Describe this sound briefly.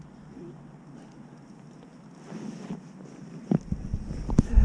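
Handling noise from a fishing keepnet and mesh weigh sling being worked by hand: a few brief rustles and knocks.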